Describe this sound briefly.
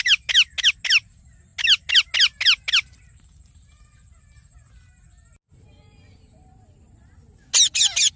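Indian ringneck parakeets calling: loud, harsh, high-pitched screeches in rapid series of several calls each.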